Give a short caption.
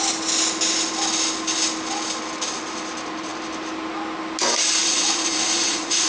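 Fog machine jetting smoke in two hissing bursts.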